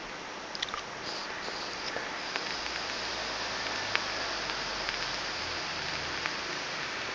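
Long draw on a sub-ohm vape fired from a Congestus V2 mechanical mod: a steady hiss of air and the coil sizzling, with a few sharp crackles, from about half a second in until the end.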